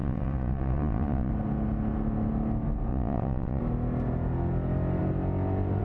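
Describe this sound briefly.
Porsche 718 Cayman GT4's flat-six engine at speed on track, heard from inside the cabin over tyre and road rumble.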